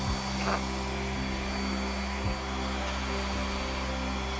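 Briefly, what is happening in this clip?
DeWalt random orbital sander running steadily against a wooden cutting board, easing its sharp edges, with a steady motor hum and a high whine.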